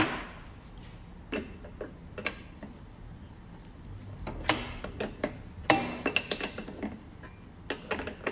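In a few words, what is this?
hose fitting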